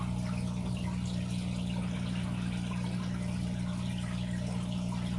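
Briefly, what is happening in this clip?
Home aquarium equipment running steadily: a low electric hum with a faint trickle and bubbling of water from the aeration.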